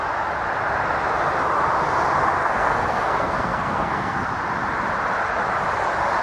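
Jet engines of a twin-engine airliner running on the runway: a loud, steady rushing noise.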